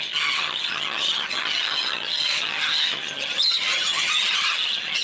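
Dense chattering and squealing of many caged parrots and small birds, with one falling squawk near the start.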